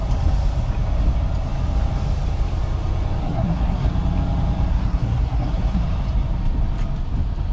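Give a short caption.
Semi-truck cab at highway speed: a steady low drone of engine and road noise.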